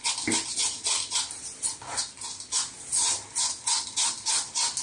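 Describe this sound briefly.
Gillette Sensor 3 three-blade cartridge razor shaving lathered stubble in short, quick strokes.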